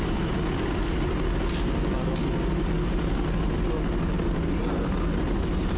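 Steady, loud low rumble of the passenger ship Nalanda's engines and machinery, heard from the open deck, with a few faint ticks about one to two and a half seconds in.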